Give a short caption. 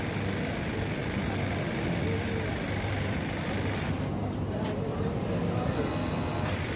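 Steady machine hum and whir of a garment factory sewing floor, with industrial sewing machines and their motors running.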